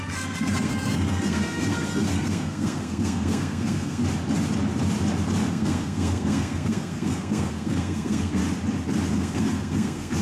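Parade drums beating in a dense, rolling rhythm, with a brass fanfare note dying away in the first two seconds.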